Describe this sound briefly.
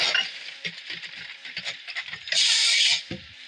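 John Deere 1070G harvester processing a pine stem: about five short, loud bursts of its harvester head's chain saw cutting through the log, with knocks and cracking from the stem and limbs between the cuts over a faint machine hum.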